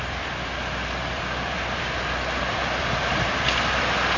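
Ridden miniature live steam locomotive, a model of a NSW 36 class, running toward the microphone with a train; its rushing running noise grows steadily louder.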